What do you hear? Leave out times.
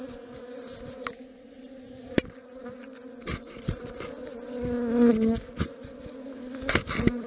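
A honeybee colony buzzing loud and steady at close range inside a hollow oak trunk that has just been cut open and smoked. Occasional sharp taps and knocks cut through the hum.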